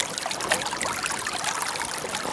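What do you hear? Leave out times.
Water splashing and rushing along the side of an inflatable dinghy driven by an electric trolling motor at its third speed setting: a steady wash with many small splashes.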